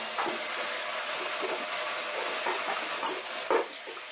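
Kitchen sink sprayer running cold water over hands and a lump of butter and splashing into a stainless steel sink, with small knocks and splashes as the butter is worked under the spray. A sharper knock near the end, after which the water sounds quieter.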